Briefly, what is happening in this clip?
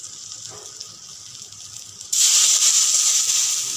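Water sizzling and hissing on a hot iron dosa tawa, dying down slowly.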